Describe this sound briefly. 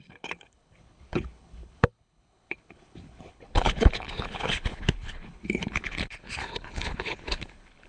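Underwater camera picking up irregular knocks, clicks and scrapes as it is handled and bumped about while the diver moves close to rocks.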